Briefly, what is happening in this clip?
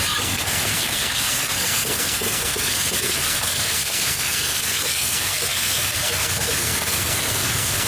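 Food sizzling in a steel frying pan as a metal ladle stirs it: a steady frying hiss with scattered light scrapes and clicks of the ladle against the pan.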